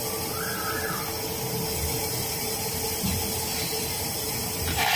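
Steady hiss throughout, with one short, sharp noise about five seconds in.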